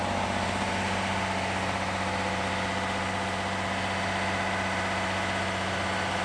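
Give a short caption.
Tatra 8x8 trial truck's diesel engine working hard under load through deep mud and water.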